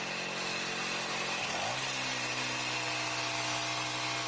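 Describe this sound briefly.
Kohler gasoline engine on a portable manual band sawmill running steadily while its band blade cuts through a hemlock log.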